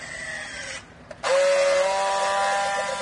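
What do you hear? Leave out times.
Handheld battery-powered plastic strapping tool working on a polypropylene strap around a bale: two short motor whirs that drop in pitch.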